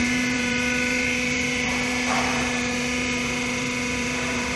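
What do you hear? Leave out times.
Vacuum homogenizer emulsifying mixer running with a steady electric hum, one strong low tone with fainter higher ones over it.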